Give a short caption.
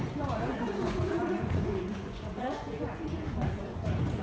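People talking.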